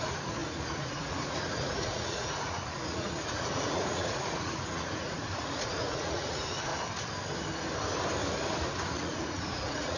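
Several 1/32 scale slot cars racing: their small electric motors whine, rising and falling in pitch as the cars speed up and slow down, over a steady rushing noise, with a few sharp clicks.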